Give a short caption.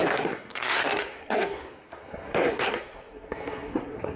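Fireworks going off.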